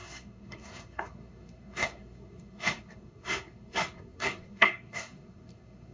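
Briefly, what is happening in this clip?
Knife slicing lemongrass thinly on a wooden cutting board.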